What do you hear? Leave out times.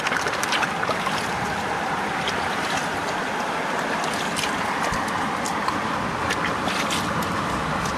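Steady rush of a flowing river, with scattered small clicks and scrapes of grit and rock being worked out of a rock crevice into a gold pan.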